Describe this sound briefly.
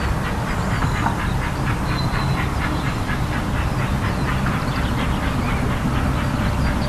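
LMS Black Five 44932, a two-cylinder steam locomotive, working hard at a distance: a quick, even rhythm of exhaust beats over a low rumble.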